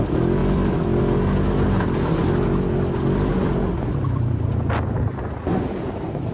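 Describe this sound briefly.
Polaris RZR 1000 side-by-side's parallel-twin engine running hard on a gravel dirt trail, its revs rising and falling several times with the throttle over a steady low rumble. The tyres crunching over the gravel add a constant noise beneath it.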